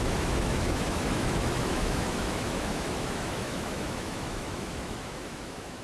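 A steady, even rushing noise, like wind or falling water, that slowly fades out.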